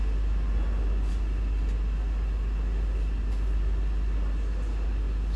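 Steady low rumble of a river cruise ship's engines and machinery, even in level, while the ship rises in a lock chamber.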